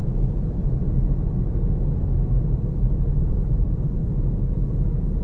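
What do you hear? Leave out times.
Low, steady rumble heard from inside a car's cabin while the car sits at a red light, with traffic crossing the intersection.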